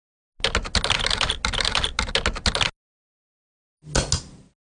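Computer keyboard typing: a quick run of key clicks for about two seconds. A little over a second after the typing stops, a mouse click sounds as two quick clicks.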